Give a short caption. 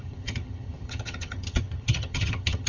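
Typing on a computer keyboard: bursts of rapid keystrokes separated by short pauses.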